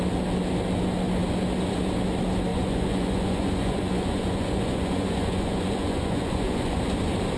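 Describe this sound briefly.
Porsche 944 Spec race car's inline-four engine heard from inside the cockpit, held at a steady high pitch at full throttle with loud wind and road noise.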